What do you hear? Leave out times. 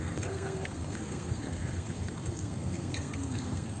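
Shallow water trickling into a bamboo fish trap in a rice-paddy drain, with scattered small splashes of punti fish jumping onto the net.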